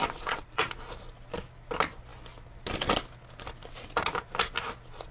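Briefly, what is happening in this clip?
A deck of oracle cards shuffled by hand over and over: a long run of quick papery flicks and slaps, coming in uneven bursts.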